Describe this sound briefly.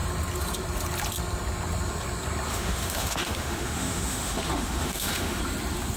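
Nylon bottom gill net paying out of the hand, with scattered soft ticks and light trickling sounds over a steady low wind rumble on the microphone.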